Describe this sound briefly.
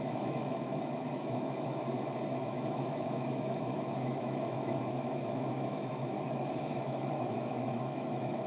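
Petromax Rapid 1500/500 pressure lantern's built-in preheating burner running with a steady, loud hiss, heating the vaporizer before the lamp is lit.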